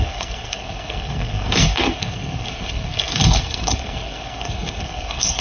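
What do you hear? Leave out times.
A painted squishy ball being squeezed in the hand, its dried acrylic paint coat cracking and peeling: scattered faint crackles and clicks, with a few louder snaps here and there.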